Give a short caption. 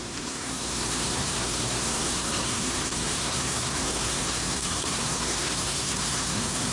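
Breaded buffalo fish rib pieces shallow-frying in about half an inch of canola oil.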